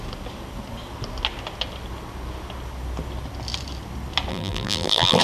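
Light scattered clicks and scuffs of footsteps and gear moving over a debris-strewn floor, then a sudden loud burst near the end.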